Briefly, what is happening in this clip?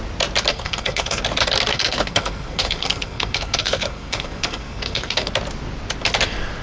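Computer keyboard typing.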